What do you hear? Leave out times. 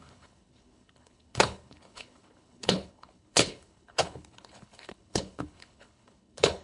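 Fingers poking and squeezing a thick, creamy slime, giving short, sharp pops and squelches at an irregular pace.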